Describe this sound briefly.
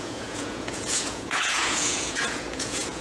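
Plastic bench scraper scraping across a floured stone countertop as it pushes and tucks a ball of sourdough dough, in a few short strokes.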